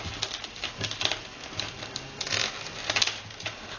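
Small irregular clicks and light rattling of beads and short metal tubes strung on copper wire as a beaded wire snowflake ornament is handled and adjusted.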